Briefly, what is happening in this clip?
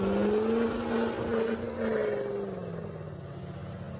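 Lifted diesel pickup's engine revving hard under load.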